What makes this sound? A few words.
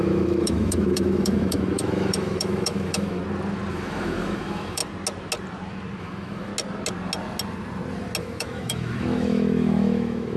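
wrench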